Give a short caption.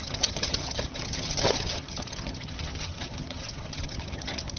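Mountain bike riding fast over dirt singletrack: wind rumbling on the microphone over the crackle of tyres on the trail, with a few sharp clatters from bumps.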